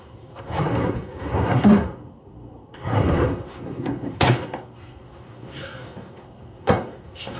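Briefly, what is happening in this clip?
A wooden dresser drawer is slid out along its runners and lifted free. There are sliding scrapes and several sharp wooden knocks.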